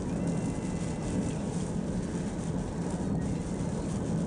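Car driving on a wet highway in rain, heard from inside the cabin: a steady low drone of tyres on wet road and engine.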